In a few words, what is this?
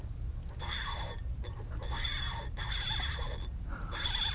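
fishing reel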